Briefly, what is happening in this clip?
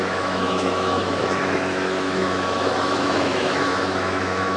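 Lawn mower starting up.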